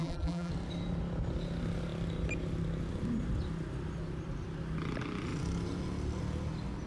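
A steady low engine hum with outdoor road noise, and a few faint clicks.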